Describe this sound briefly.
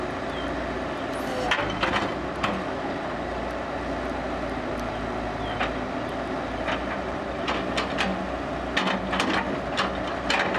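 Caterpillar 312B hydraulic excavator's diesel engine running steadily while the boom, stick and bucket are worked, with repeated sharp metallic clanks and knocks from the arm and bucket.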